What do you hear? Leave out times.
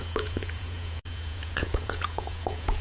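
Inaudible ASMR whispering close to the microphone: soft breathy mouth sounds broken by many short, wet mouth clicks and lip smacks, over a steady low hum.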